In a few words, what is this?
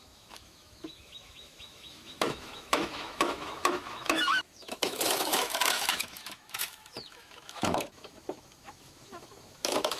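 bamboo splitting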